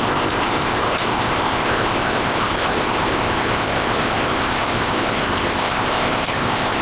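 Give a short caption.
Steady rain falling on leafy trees and a wet paved path, an even hiss broken by scattered sharp drips of single drops.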